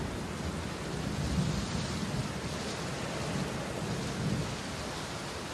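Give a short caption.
Thunderstorm: steady rain with rolling thunder.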